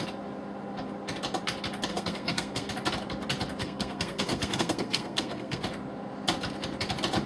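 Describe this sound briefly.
Typing on a computer keyboard: runs of quick key clicks broken by short pauses.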